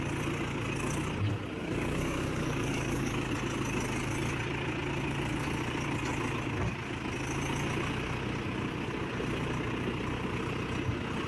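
Four-wheel-drive farm tractor's diesel engine running steadily, heard from on board as it drives along a rough mud track. Three sharp knocks cut through it, the loudest near the middle.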